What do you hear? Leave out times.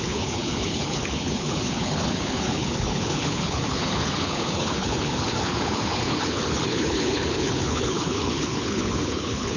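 Shallow rocky river flowing over stones.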